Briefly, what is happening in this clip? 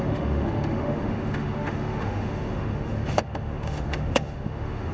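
Steady low hum of a car engine idling.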